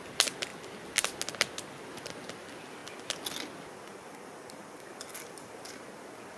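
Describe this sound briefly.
Someone eating chips and salsa: chips crunching and a chip bag crinkling, heard as irregular sharp crackles.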